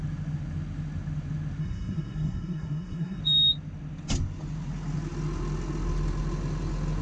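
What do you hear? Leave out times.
A farm tractor's diesel engine running steadily.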